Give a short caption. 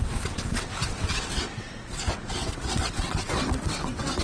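Irregular clatter of knocks and taps.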